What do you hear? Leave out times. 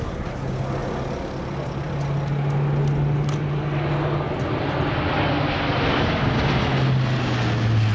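A Lockheed Martin C-130J Hercules's four Rolls-Royce AE 2100 turboprops, with six-bladed propellers, humming as the aircraft flies low overhead.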